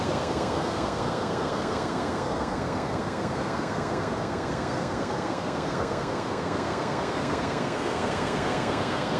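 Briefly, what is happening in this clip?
Sea surf breaking and washing up a sandy beach: a steady, continuous rush.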